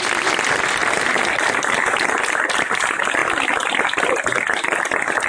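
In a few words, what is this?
crowd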